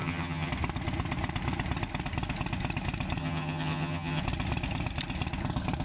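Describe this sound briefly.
Motorcycle engines running steadily and loudly as a group of cruiser and touring motorcycles pull away and ride past one by one.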